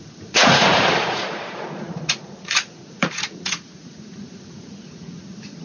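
A single shot from a Mosin-Nagant M44 carbine (7.62×54R): one sharp crack about half a second in with a long echo trailing off over the next second. Then the bolt is worked: five short metallic clicks and clacks over about a second and a half as the spent case is ejected and the next round chambered.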